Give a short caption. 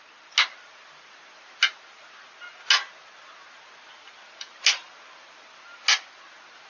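Skeleton marionette's feet tapping the floor as it dances.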